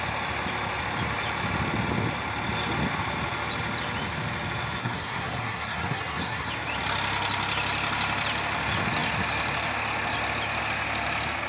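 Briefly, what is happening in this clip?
Preet 4549 tractor's diesel engine running steadily, heard across the field as it pulls a 5½-foot rotavator through the flooded paddy field.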